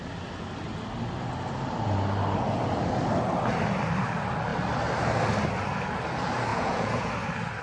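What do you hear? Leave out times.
Road traffic: heavy-duty pickup trucks towing gooseneck horse trailers driving past, engine and tyre noise swelling as they go by. The sound changes abruptly a couple of times.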